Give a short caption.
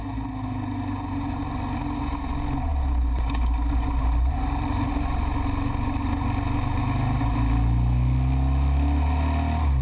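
KTM 690 SMC R supermoto's single-cylinder engine running under way, its pitch rising and falling with the throttle.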